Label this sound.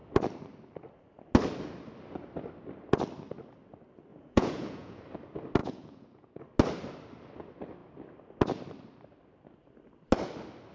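firework cake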